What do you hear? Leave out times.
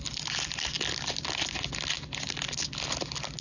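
Wax-paper-style Topps Heritage baseball card pack wrapper being torn open and crinkled by hand: a dense run of crackling and crinkling with many sharp snaps, beginning a moment in.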